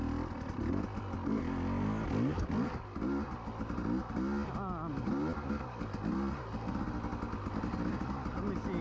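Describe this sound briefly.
2020 Husqvarna TE300i's single-cylinder two-stroke engine running while ridden at low speed, its pitch rising and falling over and over with the throttle.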